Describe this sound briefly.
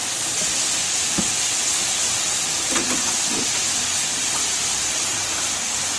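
Frozen french fries deep-frying in a pan of hot oil: a steady sizzle with a few small clicks here and there.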